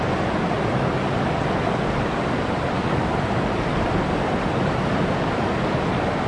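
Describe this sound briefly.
Shallow stream water rushing and splashing over rocks below a weir's outflow: a steady, unbroken rush.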